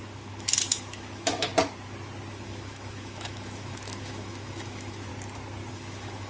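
Clear plastic shrink wrap crinkling and tearing as it is peeled off a small cardboard collector's box, in a few short bursts in the first two seconds, then faint rustles over a steady low hum.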